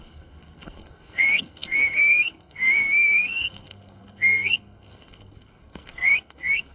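A person whistling in short phrases. First comes a short rising whistle, then two longer notes that climb slowly, then another short rising one, and near the end three quick rising whistles in a row.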